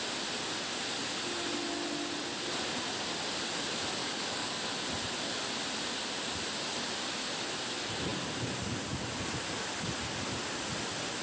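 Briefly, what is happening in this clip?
Heavy rain pouring down steadily: a constant, even hiss of a tropical downpour on a wet open platform.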